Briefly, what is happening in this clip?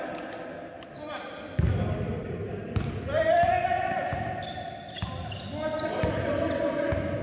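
Basketball bouncing on a hardwood gym floor as a player dribbles, with unclear shouting and calls from players echoing around a large indoor hall.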